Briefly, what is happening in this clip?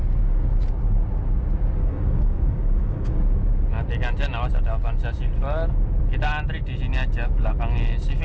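In-cabin sound of a Suzuki Karimun Wagon R's 1.0-litre three-cylinder engine and tyres at highway speed: a loud, steady low drone and road rumble.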